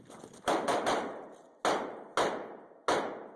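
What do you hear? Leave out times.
Footsteps crunching on gravel.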